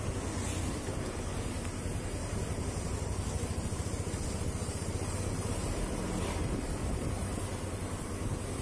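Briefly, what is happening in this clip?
Wind rushing over the microphone of a moving scooter, a steady noise, with the scooter's small engine running underneath.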